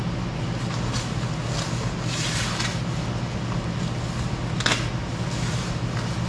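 Fabric of a heavy waterproof ice suit jacket rustling as its front is zipped and fastened, with a sharp click about four and a half seconds in, over a steady low machine hum.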